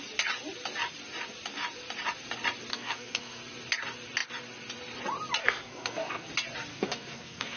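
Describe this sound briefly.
Metal spatula scraping and tapping against a steel wok in frequent, irregular strokes while the food sizzles in hot oil: stir-frying.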